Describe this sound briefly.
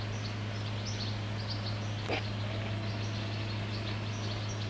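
Small birds chirping in short, repeated high notes over a steady low hum and background hiss.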